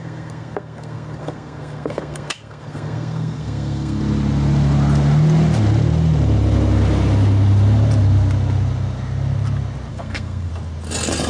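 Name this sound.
engine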